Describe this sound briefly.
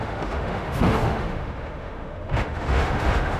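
Heavy trucks driving one after another over a railway level crossing: diesel engine rumble and tyre noise, with loud rattling and banging as wheels and trailers cross the rails.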